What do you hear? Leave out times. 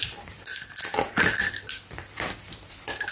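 Lace bobbins clicking and clacking against each other in quick, irregular taps as thread pairs are crossed and twisted while working bobbin lace.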